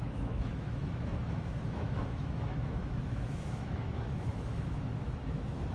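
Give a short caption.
Steady low rumble of a TTC subway train, heard from inside the crowded car.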